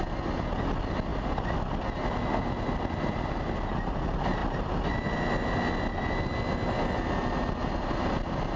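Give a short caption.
Off-road rally car's engine running hard at speed.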